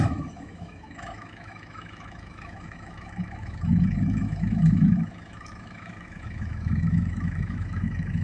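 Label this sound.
diesel engine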